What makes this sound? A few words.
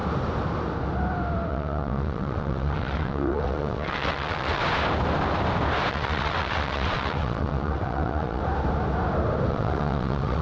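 wind noise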